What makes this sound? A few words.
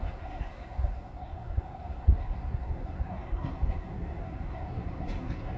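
train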